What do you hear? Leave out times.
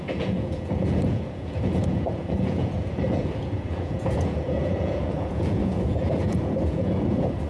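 A JR Hokkaido 735 series electric train running, heard from inside the car: a steady rumble of wheels on rail with irregular sharp clicks from the track.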